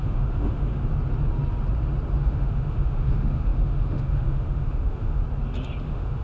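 Steady low rumble of a car driving, heard inside the cabin, with two faint ticks about three and a half and five and a half seconds in.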